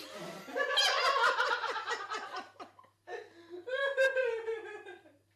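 Women laughing hard in two bursts, the second sliding down in pitch as it fades.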